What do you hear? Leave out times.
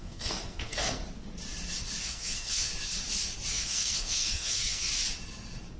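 Hands pressing and patting a ball of noodle dough flat on a floured tabletop, with soft low thuds.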